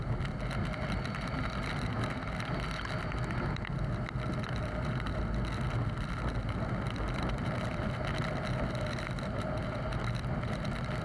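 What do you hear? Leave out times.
Honda CBR250R's single-cylinder engine on its stock exhaust running steadily while riding, mixed with rain and wet-road hiss.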